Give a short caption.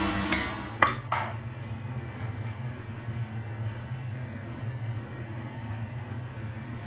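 Kitchen sounds over a steady low hum.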